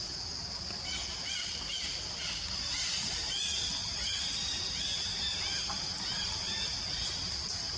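Outdoor forest ambience: a steady high-pitched drone, with a run of short, falling chirping calls from an animal repeating every half second or so from about a second in until near the end.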